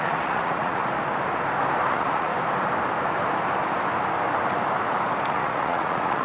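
Steady roar of distant road traffic, even and unbroken.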